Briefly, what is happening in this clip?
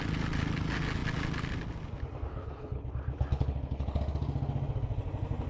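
Motorcycle riding fast on a wet road, its engine under a loud hiss of wind and spray from the tyres.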